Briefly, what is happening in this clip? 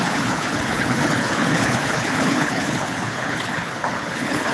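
Steady wash of the North Fork of the Virgin River flowing over its rocky bed.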